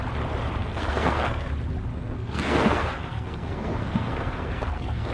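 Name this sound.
lake waves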